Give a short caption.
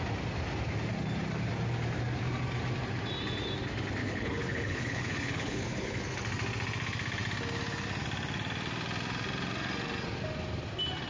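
Busy city street traffic.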